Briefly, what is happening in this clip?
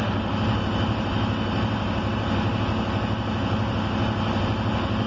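Steady, unchanging drone of the tow truck's engine idling, heard from inside the cab.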